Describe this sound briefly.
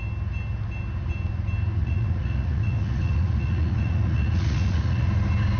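Freight train's covered hopper cars rolling past close by with a clatter of wheels on rail joints.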